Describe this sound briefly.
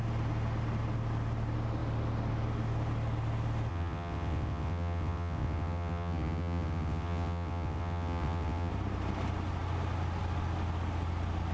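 Cessna 170's six-cylinder engine and propeller droning steadily in flight, heard from inside the cabin.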